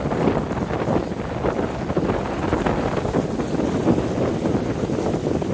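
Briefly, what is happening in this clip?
Wind buffeting the microphone in uneven gusts, over waves washing against the rocks along the pier.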